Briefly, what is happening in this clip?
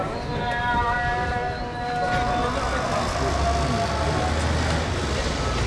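Road traffic.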